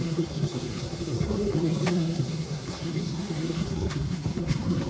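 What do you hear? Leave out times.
Steady low rumble.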